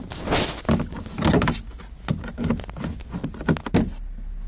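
A Peugeot iOn's plastic interior trim cover being handled and pressed back into place: a run of clicks and knocks, with two louder scraping rustles about half a second and one and a half seconds in.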